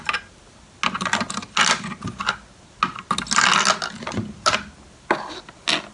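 Plastic LEGO bricks and pieces clicking and clattering as they are handled and pressed on and off a LEGO build: a string of irregular clicks with a few short scrapes.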